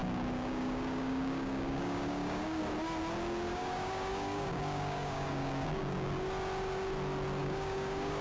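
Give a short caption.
Holden Commodore touring car's engine heard from inside the cabin at racing speed.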